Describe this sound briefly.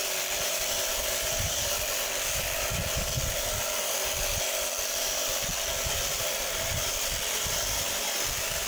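Electric sheep-shearing clippers running with a steady buzz as wool is shorn off a sheep.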